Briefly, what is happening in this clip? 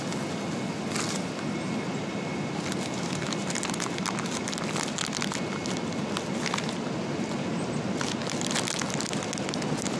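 Steady street background noise.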